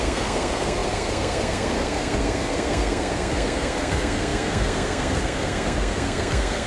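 Fast mountain stream rushing over rocks and small falls: a steady, unbroken rush of white water.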